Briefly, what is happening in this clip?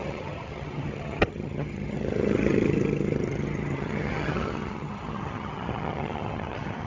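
Road traffic and a vehicle engine running steadily as the camera moves along a street.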